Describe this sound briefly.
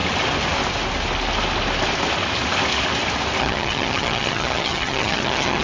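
Heavy rain pouring steadily onto a wet tiled patio and garden furniture: a constant hiss of the downpour with countless small drop splashes.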